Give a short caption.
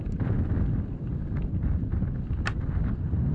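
Wind buffeting a camera's microphone during a fast mountain-bike ride, with the bike rumbling and rattling over a bumpy dirt trail.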